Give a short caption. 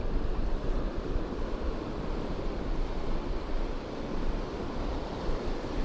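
Ocean surf breaking and washing up the beach, a steady loud rush of noise.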